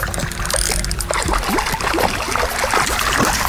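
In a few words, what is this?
fish splashing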